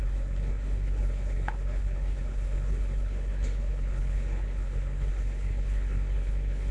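Mazda6 engine idling steadily, heard from inside the car's cabin as a low hum. One short chirp sounds about two seconds in.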